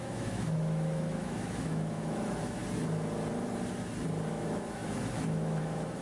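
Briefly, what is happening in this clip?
Plastics recycling line running.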